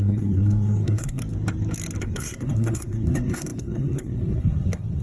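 A car engine running steadily with a low hum, under irregular sharp clicks and scrapes from a screwdriver tightening a screw in a turn-signal housing.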